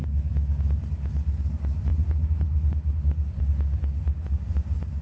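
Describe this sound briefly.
Engine of a hot-rodded 1967 Oldsmobile convertible running with a loud, steady low rumble, heard from inside the open car as it cruises slowly.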